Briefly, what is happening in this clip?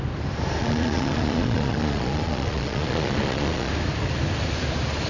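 Street traffic.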